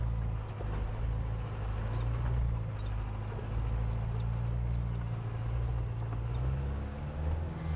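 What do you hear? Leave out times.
Diesel engine of a Jeep Wrangler truck build running under load at low revs while crawling over rocks, its pitch stepping up and down, with occasional knocks.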